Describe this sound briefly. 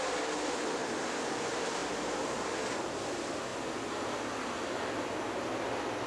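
A field of dirt-track race cars running at full throttle together just after the green flag. Their engines blend into a steady wash of noise.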